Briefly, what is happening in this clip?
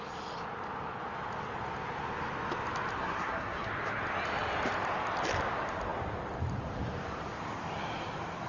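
Roadside traffic noise.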